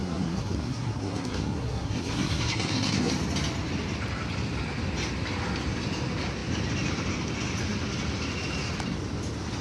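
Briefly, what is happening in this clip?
Norfolk Southern mixed freight train's cars rolling past steadily, steel wheels running over the rails.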